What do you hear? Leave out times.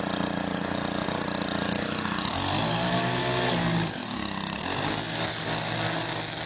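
Gas string trimmer engine running steadily.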